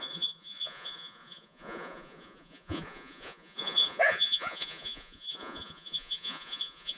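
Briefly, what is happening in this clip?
Hunting dogs working through cover, with a thin ringing tone that pulses on and off over rustling. One short, sharp, gliding cry.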